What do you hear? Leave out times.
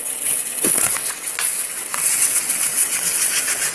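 Paper seasoning packets crinkling as they are handled and shaken out over a pot, with a few sharp clicks.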